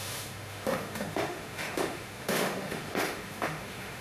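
Light knocks and clicks from handling a carbon road bike on its metal wall rack, about seven scattered sharp taps over a faint steady hiss.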